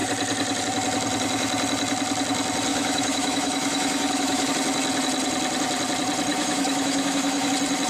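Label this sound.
metal lathe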